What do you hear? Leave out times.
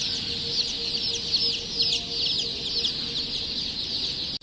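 A pen of young domestic chicks peeping: many short, high, downward-sliding peeps overlapping in a constant stream.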